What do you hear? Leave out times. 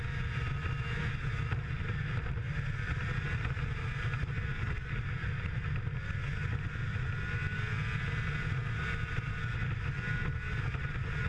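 Arctic Cat snowmobile engine running steadily while the sled travels across snow.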